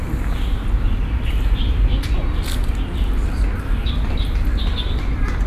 Yangpu Park, Shanghai - Sitting in the square
Sitting in the square, A group of people who are eating and playing cards, Binaural recording, Zoom H6+ Soundman OKM II